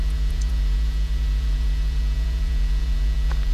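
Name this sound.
computer mouse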